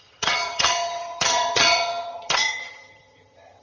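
Five rifle shots in quick succession, each answered by the clang of a steel target plate ringing as it is hit. The last plate rings on and slowly dies away.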